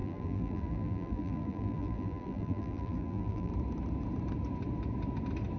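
Steady cabin roar of a jet airliner on its descent to land, heard from inside the cabin, with a thin steady whine running through it.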